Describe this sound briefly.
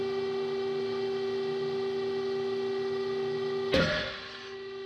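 Steady whine of the pull-test rig's motor as it loads an old, roughly 13 mm rope lanyard.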